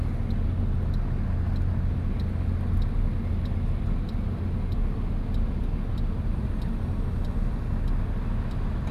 八斗子漁港, Keelung City - In the fishing port
Traffic Sound, In the fishing port